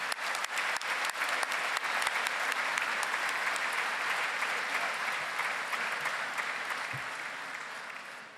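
Audience applauding, a dense wash of many hands clapping that fades away near the end.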